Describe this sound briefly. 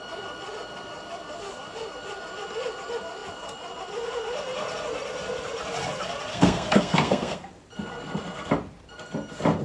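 Axial RC rock crawler's electric motor and geared drivetrain giving a steady whine as it crawls slowly over a wooden plank course.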